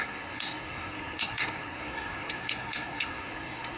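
Computer keyboard keys being typed in short, uneven bursts, about ten separate clicks spread across a few seconds.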